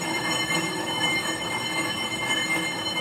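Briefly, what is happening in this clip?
Stationary exercise bike pedalled hard: a steady whir with several constant high whining tones, holding even throughout.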